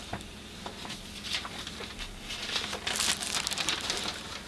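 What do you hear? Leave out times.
Paper rustling and crinkling on and off as calligraphy sheets are picked up and moved on the table, with light handling taps.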